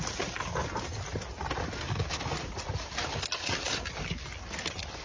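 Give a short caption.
Rough, noisy ambience around a herd of shaggy camels in snow, full of short crunches and knocks.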